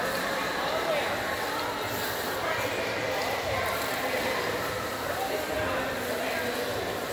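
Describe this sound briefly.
Indoor swimming pool hubbub: many voices overlapping and echoing around a large hall, with water splashing.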